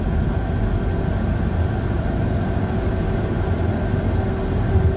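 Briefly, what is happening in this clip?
Electric passenger train climbing the Flåm Line, heard from its driver's cab: a steady low running rumble with a constant motor hum.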